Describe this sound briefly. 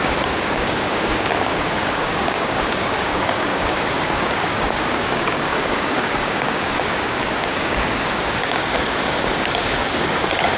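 Steady rush of a small rocky creek running beside the path.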